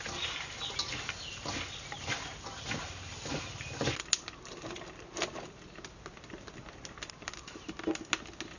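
Scattered light clicks, knocks and crackles as firewood is fed into a wood-fired clay stove.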